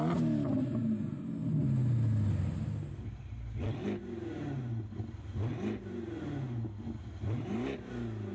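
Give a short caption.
BMW 550i V8 on a straight-piped exhaust, revved repeatedly at a standstill.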